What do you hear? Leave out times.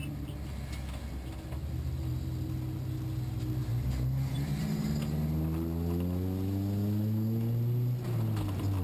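A 24 Hours of Lemons race car's engine running continuously under load. It holds an even pitch.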